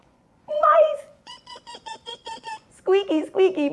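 A woman imitating mice with her voice: a short exclamation, then a quick run of about eight high, even squeaks, followed by more squeaky, pitch-bending voice sounds near the end.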